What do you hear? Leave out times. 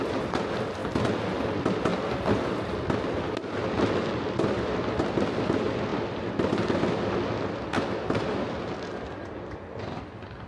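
Fireworks display: a dense, continuous barrage of crackling and popping shell bursts.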